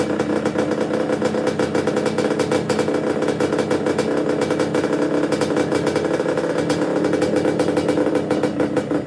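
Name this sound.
motorcycle engine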